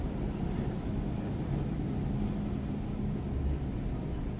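MTR Island Line M-Train electric multiple unit pulling into the platform and slowing, a steady low rumble of wheels on rails with a steady hum from the train.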